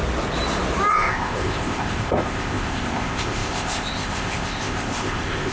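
A cat gives one short meow about a second in, and a sharp click follows a moment later.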